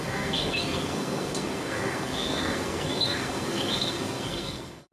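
Small birds chirping in short, repeated calls over a steady background hiss of ambience. The ambience cuts off suddenly near the end as a piano begins.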